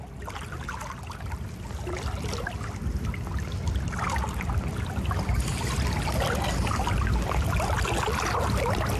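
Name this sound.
fly reel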